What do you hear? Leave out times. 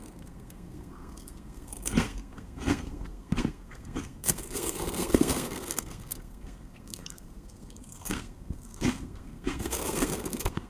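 A man chewing and biting spoon worm (gaebul) close to a microphone, in irregular bouts of chewing with a few sharp clicks.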